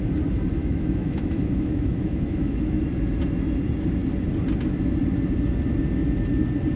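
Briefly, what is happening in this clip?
Steady low rumble of an airliner's engines and the air rushing past, heard inside the passenger cabin while the plane descends, with a faint high whine over it.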